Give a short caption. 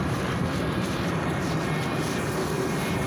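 The rear-mounted Yuchai YC6L280N natural-gas engine of a Volgabus 5270G2 city bus running steadily, heard from close beside the bus as an even low drone.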